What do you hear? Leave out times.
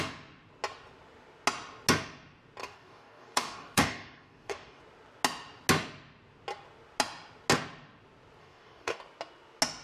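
Hammer blows shaping a sheet-metal patch panel: about twenty sharp, ringing metallic strikes at an irregular pace, often in quick pairs.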